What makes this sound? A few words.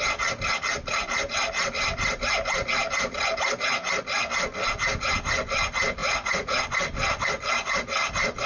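hacksaw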